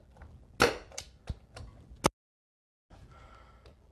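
Pneumatic nail gun firing nails into a stair riser to fasten it to the step: one loud sharp shot about a second in, then several lighter clicks, and another shot at the very end.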